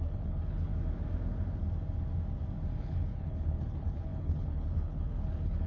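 Steady low rumble of a car heard from inside the cabin: engine and road noise with no sudden sounds.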